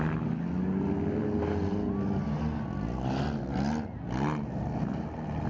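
Several compact demolition-derby car engines revving at once. Their pitches rise and fall unevenly as the cars push and ram one another.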